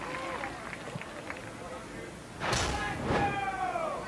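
Outdoor soccer field sound with faint players' voices calling. About three seconds in comes a sudden loud burst of noise, followed by a voice-like tone sliding down in pitch.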